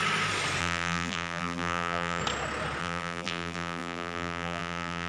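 A vehicle engine idling steadily under a loud hiss of street noise, with a few brief voices and several faint sharp clicks.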